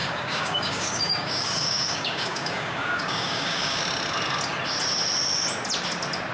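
Glossy starling giving harsh, grating calls mixed with short clicking notes, with two longer grating phrases about one and a half and five seconds in.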